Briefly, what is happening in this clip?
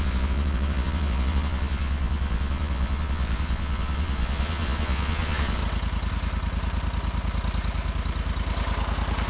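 Small boat motor running steadily at low speed.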